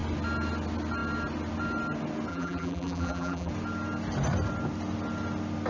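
Diesel excavator engine running steadily with a backup alarm beeping about one and a half times a second. A brief loud burst of noise comes a little past the middle, and a sharp click near the end.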